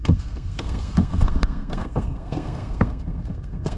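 Irregular light taps, clicks and knocks of hands and gear being handled, loudest about one and a half seconds in.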